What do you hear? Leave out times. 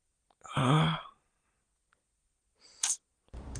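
Laptop keyboard typing in bursts of rapid key clicks, with pauses between runs.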